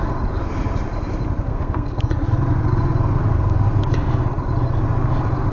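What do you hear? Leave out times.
Motorcycle engine running steadily as the bike is ridden off-road over a rough, stony track, with a few sharp ticks on top.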